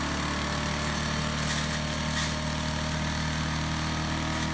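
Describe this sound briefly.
Small wood chipper-shredder's engine running at a steady speed, with scattered sharp cracks and ticks as dry grass stalks and twigs are fed into the hopper and shredded.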